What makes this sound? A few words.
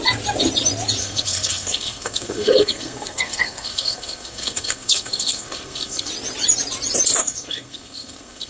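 bird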